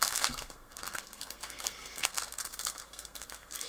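Thin clear plastic wrapping crinkling as it is pulled and peeled off a stack of trading cards, in many quick, irregular crackles.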